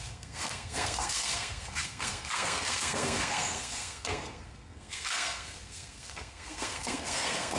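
Irregular scuffing and rustling of people moving about on a concrete floor laid with flattened cardboard boxes, loudest in the first few seconds.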